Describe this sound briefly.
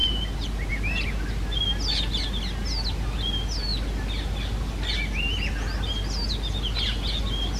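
Male oriental magpie-robin singing.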